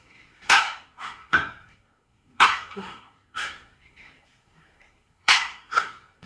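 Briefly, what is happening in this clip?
Chrome dumbbells clinking together at the top of each incline dumbbell press.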